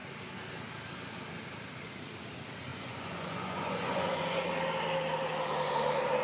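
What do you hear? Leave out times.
Road traffic climbing a steep hairpin: a coach's diesel engine and passing cars and motorcycles running under load.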